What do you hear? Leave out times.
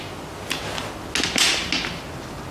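Hand ratchet and socket clicking in short back-and-forth strokes, tightening the bolts of a manual gearbox's rear cover.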